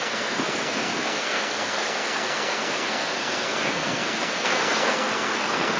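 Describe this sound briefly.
Steady rushing of a ship's churning wake and a wind-whipped, whitecapped sea, heard from the open deck with wind on the microphone.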